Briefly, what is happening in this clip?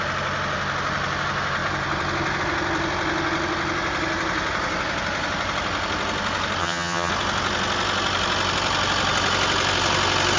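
SAME Leopard 90 Turbo tractor's 4.2-litre four-cylinder turbodiesel idling steadily.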